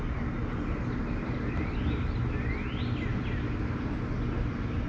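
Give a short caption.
Outdoor background.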